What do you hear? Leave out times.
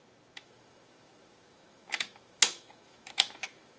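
Irregular sharp plastic clicks from keys and controls being pressed on an Epson HX-20 portable computer, about fifteen in all, with no beep from the machine in reply: it is not starting up on its temporary 4.8-volt supply.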